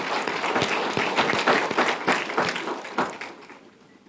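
Scattered clapping from a congregation, thinning out and stopping about three seconds in.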